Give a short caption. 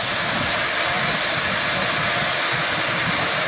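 1944 Robert Stephenson & Hawthorns steam locomotive standing in steam, hissing steadily.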